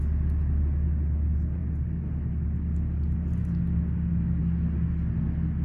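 A steady low hum with no change throughout.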